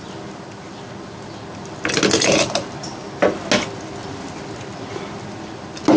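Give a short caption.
A metal ladle clinking against a pot and thick hot cherry jam plopping and splashing through a plastic funnel into a glass jar. The sounds come as separate knocks and splats.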